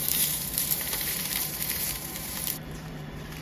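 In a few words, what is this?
frying pan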